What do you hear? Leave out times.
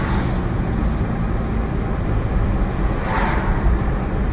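Car driving along a town street, heard from inside the cabin: steady engine and tyre rumble on the road.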